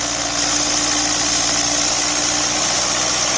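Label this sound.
tractor engine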